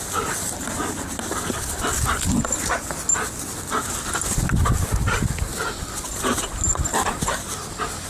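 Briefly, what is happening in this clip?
German Shepherd panting, with scattered clicks and knocks throughout.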